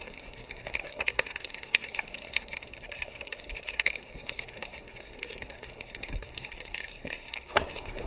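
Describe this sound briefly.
Underwater crackle: a dense, irregular patter of small clicks and snaps, picked up by a camera in a waterproof housing beside a rocky reef.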